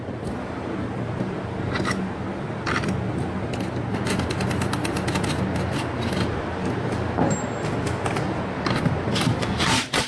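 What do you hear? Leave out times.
Scattered clicks, taps and light knocks of the plastic rear cover of a Hyundai Sonata alternator being pressed into place and handled.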